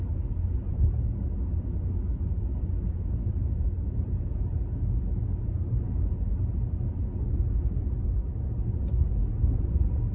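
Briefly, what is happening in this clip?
Steady low rumble of road and engine noise heard inside a car cruising at highway speed on a concrete toll road.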